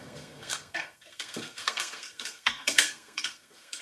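A sliding wardrobe door rolls open with a low rumble. Then wire or wooden clothes hangers click and scrape along the rail as the hanging clothes are pushed aside, with the sharpest clack about three seconds in.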